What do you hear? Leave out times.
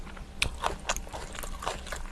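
Close-miked eating: crisp, crunchy chewing of kimchi, many short crackling crunches in quick succession.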